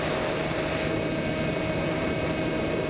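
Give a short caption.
Battery-powered RC plane's electric motor and propeller, recorded from the onboard camera in flight: a steady whine over a loud, even rush of air.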